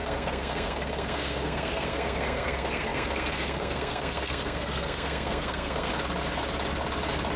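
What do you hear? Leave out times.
Road-works machine engine running steadily.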